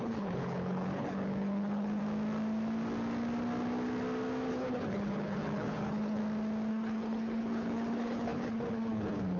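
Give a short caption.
Race car engine heard from inside its stripped, roll-caged cabin under hard driving.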